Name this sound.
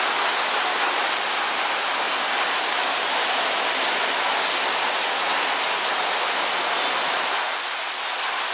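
rain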